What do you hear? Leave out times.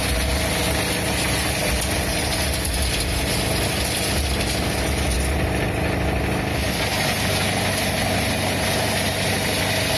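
Tractor's diesel engine running steadily while driving a wood chipper whose chute blows into a tarp-covered trailer.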